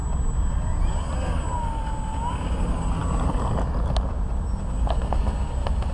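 Wind rumbling on the microphone, with a faint steady high whine throughout and a few light clicks.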